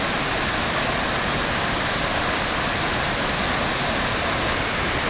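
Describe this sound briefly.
Nunobiki Falls waterfall: a steady rush of water plunging over rock, filling all pitches evenly.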